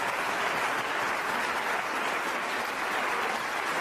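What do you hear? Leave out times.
A final chord on a Steinway grand piano dies away.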